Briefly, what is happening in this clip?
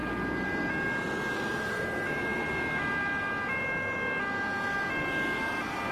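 Ambulance siren alternating between two pitches as the ambulance approaches on an emergency run.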